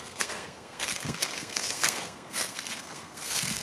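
Footsteps through dry fallen leaves and dead grass, with the rustle of stems brushed aside, in an uneven run of steps.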